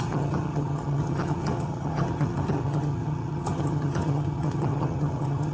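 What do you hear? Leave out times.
Computer keyboard typing: irregular key clicks, some louder than others, over a steady low hum.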